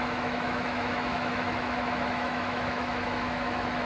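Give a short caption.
LNER Class 91 electric locomotive standing with its onboard equipment running.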